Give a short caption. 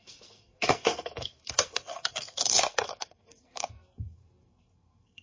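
Velcro-joined plastic toy food and a toy knife being handled and pulled apart, in several short rasping, crackling bursts with pauses between.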